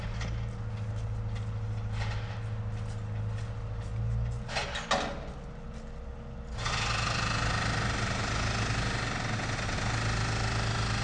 Some tractor demolishing old building